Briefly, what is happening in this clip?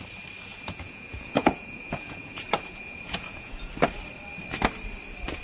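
A steady high insect trill, as from crickets at night, with scattered short clicks and taps at irregular intervals.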